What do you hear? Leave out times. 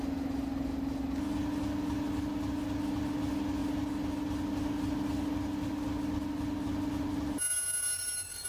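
Class 37 diesel locomotive's English Electric V12 engine running with a steady deep drone.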